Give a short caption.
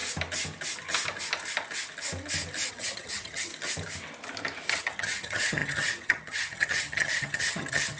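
Dense, irregular scratching and clicking of a small plastic tool being worked around the back of a refrigerator.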